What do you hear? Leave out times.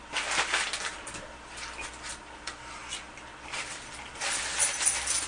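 Wet chewing and mouth clicks from eating a Whopper.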